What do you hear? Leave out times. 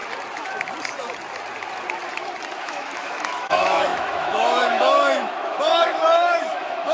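Football crowd erupting in a roar as an equalising goal goes in.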